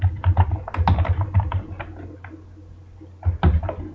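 Typing on a computer keyboard: a quick run of keystrokes for the first second and a half or so, a pause, then a few more keystrokes near the end.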